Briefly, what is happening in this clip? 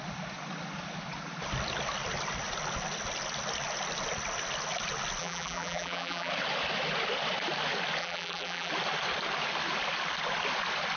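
Shallow creek running over a pebbly bed.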